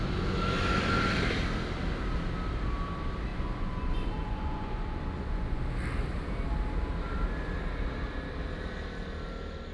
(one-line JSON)
{"title": "空軍十村, Hsinchu City - PARKING LOT", "date": "2017-09-19 18:18:00", "description": "Off hours, The garbage truck arrives at the sound, Formerly from the Chinese army moved to Taiwans residence, Binaural recordings, Sony PCM D100+ Soundman OKM II", "latitude": "24.81", "longitude": "120.97", "altitude": "21", "timezone": "Asia/Taipei"}